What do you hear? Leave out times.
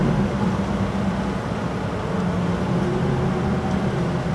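Running sound of an Isuzu Erga city bus heard from inside the cabin: its 4HK1 four-cylinder diesel and torque-converter automatic pulling steadily along with road and body noise.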